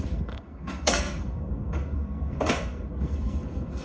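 A golden retriever's paw scraping and dragging a plastic food container across a kitchen countertop: two short scrapes, about a second in and again a second and a half later.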